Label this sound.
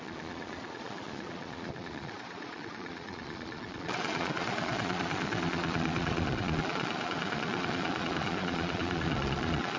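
vehicle engine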